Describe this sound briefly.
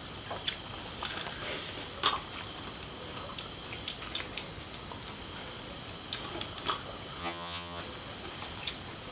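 Steady high-pitched chorus of night insects, pulsing without a break. A few sharp clinks of spoons on plates and a pot come through it.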